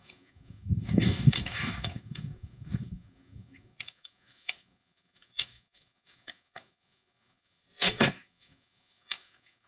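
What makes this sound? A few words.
crossbow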